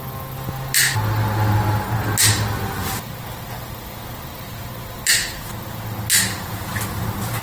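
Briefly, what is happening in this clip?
Side cutters snipping through cable ties.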